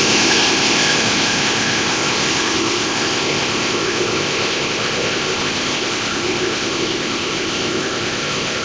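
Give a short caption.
Industrial conveyor washer for cheese baskets running: a steady hiss of water jets spraying inside its stainless-steel tunnel, over a steady machine hum.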